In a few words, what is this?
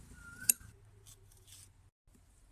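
knife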